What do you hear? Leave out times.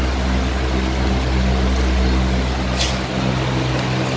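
Steady low hum of a small motor with several even tones.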